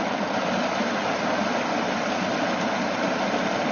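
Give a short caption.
River water rushing steadily over a low weir and churning into white water below.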